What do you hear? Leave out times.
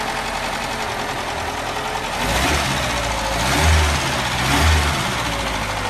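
Mercedes-Benz 190SL's 1.9-litre four-cylinder engine idling steadily.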